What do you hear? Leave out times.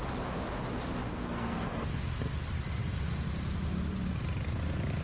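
Suzuki Gixxer 250's single-cylinder engine pulling away and accelerating up through the gears, with wind rushing over the microphone.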